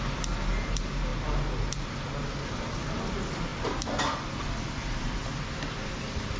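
Kitchen scissors snipping braised tripe while metal tongs hold it in a ceramic bowl: a handful of short, sharp clicks, one every second or two. Under them runs a steady low rumble of traffic.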